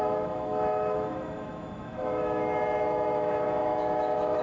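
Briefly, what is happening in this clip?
Diesel locomotive's multi-note air horn blowing over the low rumble of the approaching train.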